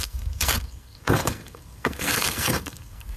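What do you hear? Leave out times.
Plastic bags crinkling and rustling in irregular bursts as they are pulled about by hand.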